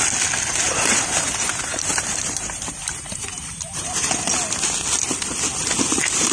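Footsteps and rustling through dry grass and undergrowth: irregular soft steps and brushing of stems and leaves as someone walks. A faint steady high-pitched whine runs underneath.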